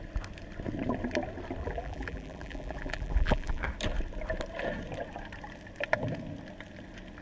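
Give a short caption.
Muffled underwater water movement and gurgling picked up through a camera's waterproof housing while snorkelling, with scattered faint clicks.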